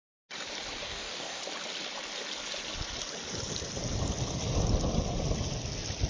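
After about a second of silence, a small grassy mountain stream runs and trickles over stones, with wind rumbling on the microphone that grows stronger from about three seconds in.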